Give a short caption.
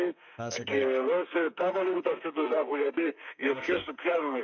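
Speech only: a radio host talking in Greek, with short pauses.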